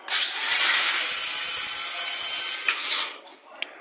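Vintage slot cars' small electric motors whining at full power down a drag strip. The high-pitched whine starts suddenly, holds for about three seconds and then dies away. By the racer's account, the blue Cobra lost its drive gear on this run.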